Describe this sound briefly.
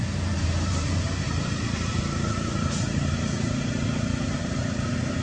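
A motor vehicle engine running steadily, a constant low hum with no change in pace.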